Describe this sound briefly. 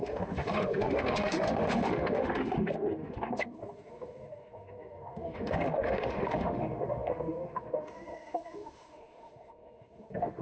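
Scuba diver breathing through a regulator underwater.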